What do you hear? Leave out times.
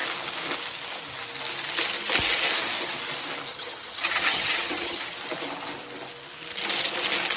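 Upright vacuum cleaner running steadily while it sucks up small crunchy debris, which crackles and rattles through the machine.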